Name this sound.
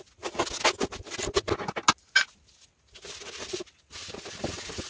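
rubbing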